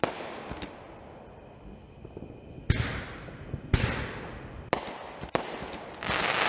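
Consumer aerial fireworks going off: a string of sharp bangs spaced about a second apart, then near the end a dense hiss lasting about a second.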